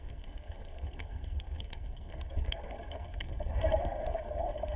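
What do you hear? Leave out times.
Underwater sound picked up through a GoPro's waterproof housing.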